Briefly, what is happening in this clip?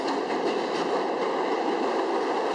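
New York City Subway trains running through the station: a steady, loud rolling rumble of steel wheels on rail that holds throughout as cars pass along the platform.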